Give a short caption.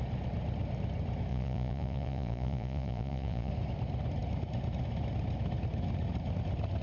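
Cruiser motorcycle engine running loud while riding in traffic, heard from the bike itself.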